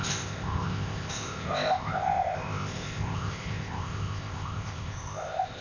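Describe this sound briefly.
Spotted dove cooing.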